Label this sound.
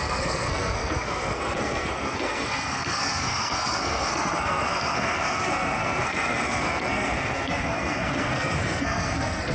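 steam train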